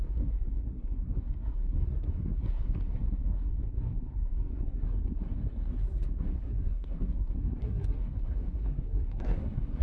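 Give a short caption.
A vehicle driving on a gravel road: a steady low rumble of tyres and engine, with scattered short crackles of gravel under the tyres.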